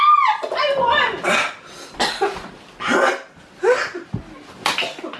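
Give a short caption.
A man's wordless pained vocal sounds: repeated sharp breaths, groans and coughs.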